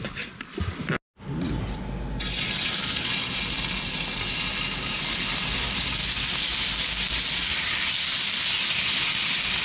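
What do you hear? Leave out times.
Pieces of lobster meat sizzling on a hot electric griddle.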